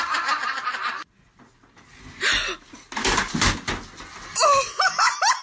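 A person laughing, cut off about a second in, then a short knocking clatter, and near the end a woman laughing in quick bursts.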